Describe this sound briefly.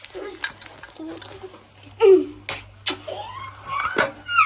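A young girl laughing and squealing in bursts, with a few sharp clicks among the laughter.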